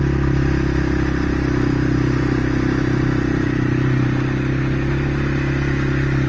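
Small vehicle engine running steadily at a slow, even crawl, with a light hiss over it.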